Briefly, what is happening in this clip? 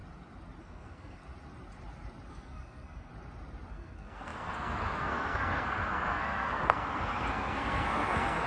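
Outdoor road traffic noise.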